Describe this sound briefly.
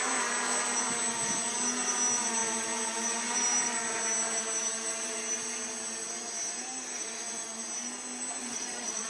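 Quadcopter's four 2212-size 980 kV brushless motors and propellers buzzing in flight, the pitch wavering up and down as the throttle changes.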